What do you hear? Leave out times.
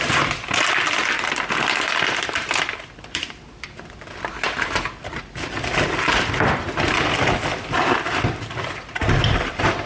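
Rustling and handling of an insulated grocery-delivery bag and its packaging.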